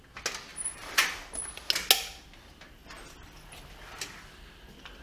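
A front door being unlatched and opened: four or five sharp clicks and knocks of the latch and metal frame in the first two seconds, the loudest about two seconds in.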